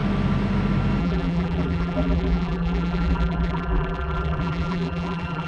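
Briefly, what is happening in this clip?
Farm machinery running: a JCB wheel loader's diesel engine working as it fills a Peecon feed mixer wagon behind a tractor.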